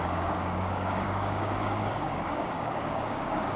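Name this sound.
engine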